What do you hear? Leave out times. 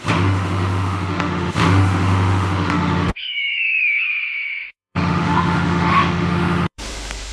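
A string of short car clips cut abruptly one after another: a car engine running loud, tyres skidding and a car horn sounding.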